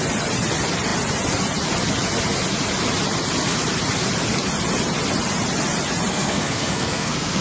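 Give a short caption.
Swollen, muddy floodwater rushing and churning over a drop in a river, a steady loud rush with no breaks.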